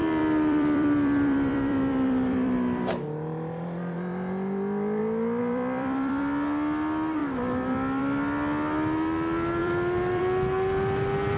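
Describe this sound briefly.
Honda CB650R inline-four engine through a Mivv GP Pro aftermarket exhaust, heard from onboard at speed. The revs rise and fall with the throttle, and a few gear changes each give a quick drop in pitch before it climbs again.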